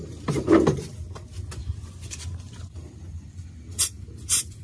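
Gloved hands handling and turning the pulley of an old sewing machine head, scraping and knocking against the metal, with three short, sharp scratchy scrapes near the end.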